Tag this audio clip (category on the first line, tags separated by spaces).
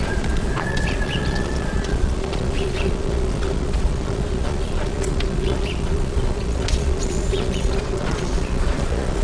Soundscapes > Urban
21410 ambience Cote-dor country-side field-recording France FR-AV2 Gergueil Hypercardioid mke-600 mke600 NT5 Omni Rode rural shotgun-mic Tascam